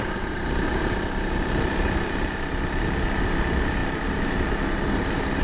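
Honda CRF300 Rally's single-cylinder four-stroke engine running steadily through its stock exhaust at part throttle, the bike held at about 30 mph in fourth gear. Wind and road noise rumble over the microphone.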